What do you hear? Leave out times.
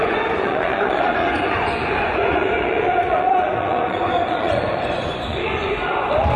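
A handball bouncing on a wooden sports-hall floor during play, mixed with voices across the hall.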